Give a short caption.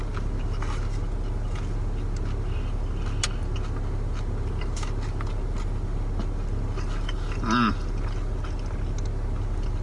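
A person chewing mouthfuls of a bacon cheeseburger, with faint wet mouth clicks over the steady low hum of a car cabin.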